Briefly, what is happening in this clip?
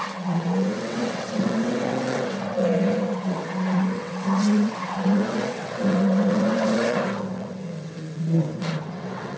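Pickup truck engine revving up and down over and over, with tyres spinning and sliding on snow-covered ice.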